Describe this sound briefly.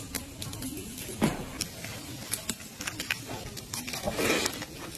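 Food cooking over a small charcoal grill: a low sizzle with scattered sharp crackles and pops, and a couple of brief louder hissing swells.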